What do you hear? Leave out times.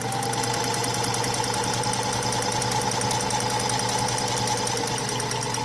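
1952 Singer Featherweight 221 sewing machine, freshly cleaned and re-oiled, sewing steadily: a motor hum with a rapid, even ticking of the needle stroke.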